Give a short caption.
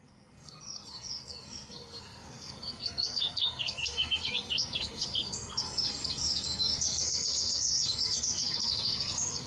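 Several songbirds singing at once.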